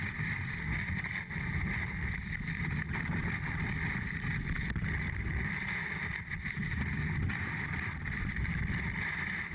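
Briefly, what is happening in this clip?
Snowboard sliding over snow and wind buffeting a board-mounted action camera: a loud, steady deep rumble with a constant hiss over it and no letup.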